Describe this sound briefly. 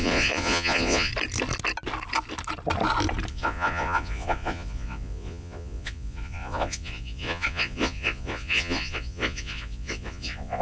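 Close-up wet mouth sounds of eating creamy cream-pasta sauce from a spoon: smacking and chewing.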